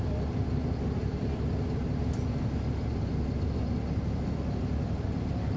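A 2009 NABI 40-SFW transit bus's Caterpillar C13 ACERT inline-six diesel engine running steadily, heard from the rear seats close to the engine. It gets louder just before the end.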